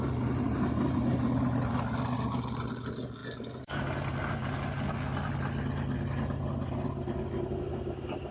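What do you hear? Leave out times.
Historic racing car engines idling and being revved.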